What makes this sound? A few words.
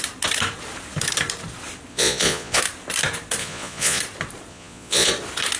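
torque wrench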